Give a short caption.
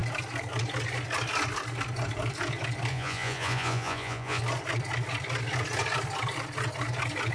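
Cement mixer running as a washing machine: a steady mechanical drone from its motor and drum drive, with wet clothes and soapy water sloshing and clattering as the drum turns.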